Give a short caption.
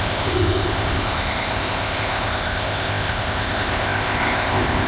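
Skid-steer loader's diesel engine running under load, rising and falling in loudness as the machine drives back and forth and works its loader arms and bucket.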